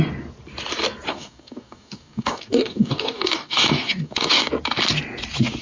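A man drinking from a plastic soda bottle: quiet, irregular crinkling and crackling of the thin plastic in his grip, with small mouth and swallowing sounds.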